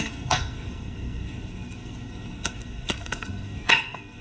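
Handling sounds of a plastic Play-Doh tub as the dough is taken out of it: scattered light clicks and taps, with a sharper knock about three and a half seconds in and another near the end.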